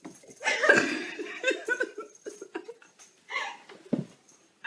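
A person laughing in quick repeated bursts, loudest about a second in.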